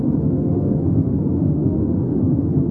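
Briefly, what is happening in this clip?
Steady cabin noise of an Airbus A321neo in flight, heard from a window seat: the drone of its Pratt & Whitney PW1100G geared turbofans mixed with the rush of air along the fuselage, with a faint steady tone over it.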